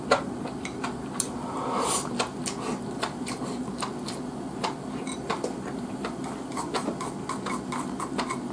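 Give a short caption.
Eating sounds: chopsticks clicking and scraping against a rice bowl, with mouth and chewing noises as the rice is eaten.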